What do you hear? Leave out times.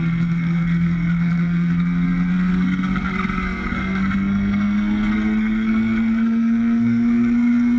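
Sportbike engine heard from an onboard camera at track-day speed, its revs rising and falling slowly with the throttle, over wind rush.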